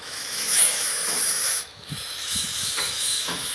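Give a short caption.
Aerosol intake cleaner hissing as it is sprayed through the passages of a Stihl 028 chainsaw carburetor body via a thin extension straw.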